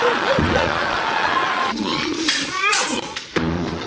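Sitcom studio audience laughing, then about two seconds in the sound cuts abruptly to a run of sharp knocks and thumps from a fencing bout with foils.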